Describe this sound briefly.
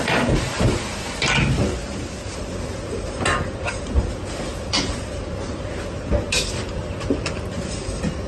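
Ladle and metal wok clanking as food is tossed and stirred in the wok.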